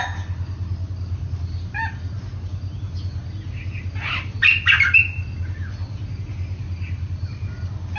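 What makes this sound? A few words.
rooster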